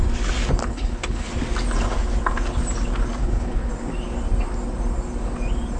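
Scattered light clicks and taps as small cut angle-iron pieces and a welding gun are handled on a plastic table, over a steady low hum. The welder is not yet switched on, so there is no welding arc.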